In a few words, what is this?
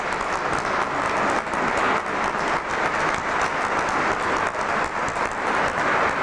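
applause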